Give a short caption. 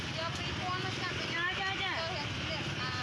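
Open-air market ambience: several people talking, over a steady low rumble like a nearby engine running.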